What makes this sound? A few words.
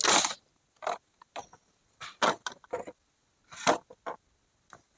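handling noise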